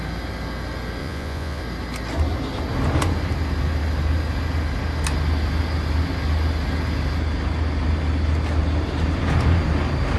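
A trawler's diesel engine is started from the panel buttons and catches about two and a half seconds in, then runs steadily with a low rumble. A few sharp clicks from the panel's buttons and switches come over a faint hum before the start.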